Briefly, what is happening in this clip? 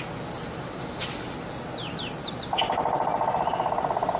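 Woodland songbirds.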